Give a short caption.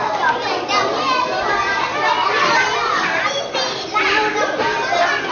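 Many young children chattering and calling out at once, a din of overlapping high voices in a large room.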